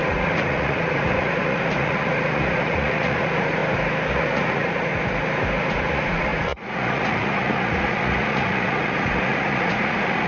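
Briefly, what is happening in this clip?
Mini multi-function rice huller driven by a 9-horsepower engine, running steadily under load as it husks paddy into rice. The engine's steady hum is mixed with the rush and rattle of grain through the mill.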